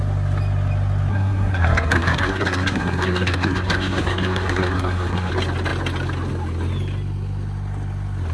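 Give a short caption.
Komatsu D20P bulldozer's diesel engine running, its note stepping down and back up several times as throttle or load changes.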